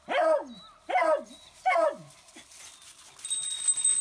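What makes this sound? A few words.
puppy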